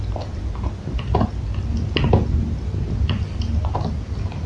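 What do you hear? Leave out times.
A dog gnawing on a bone: faint, irregular cracks and crunches of teeth on bone.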